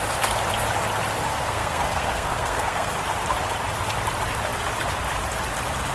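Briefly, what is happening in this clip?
Shallow creek running over a stony bed: a steady rush of babbling water, with a few faint clicks now and then.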